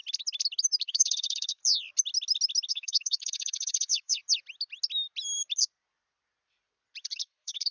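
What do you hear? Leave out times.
European goldfinch singing.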